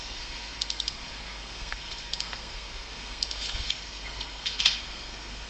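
Computer keyboard and mouse clicking in several short clusters a second or so apart, with a faint steady hiss and low hum underneath.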